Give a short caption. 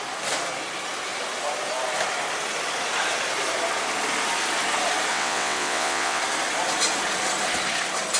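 Street ambience heard on foot in a narrow cobbled street: passers-by talking and a vehicle nearby, with a few single knocks.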